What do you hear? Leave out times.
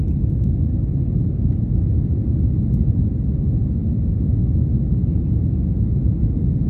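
Jet airliner cabin noise in flight: the steady, loud rumble of the engines and rushing air, heard from inside the cabin at a window seat.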